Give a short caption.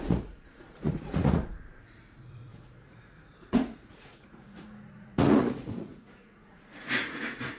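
A cardboard shipping case being opened by hand, its flaps pulled apart with rustling and scraping, and sealed card boxes knocked and set down on the table in a string of irregular thumps.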